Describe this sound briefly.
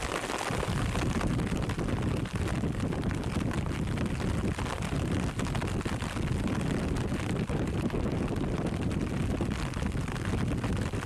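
Floodwater of a swollen river rushing.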